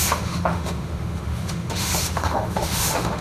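Paper pages of a hardback book being handled and turned: soft, irregular rustles and rubs, over a steady low hum.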